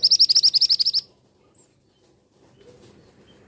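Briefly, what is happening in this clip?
Male scarlet minivet calling.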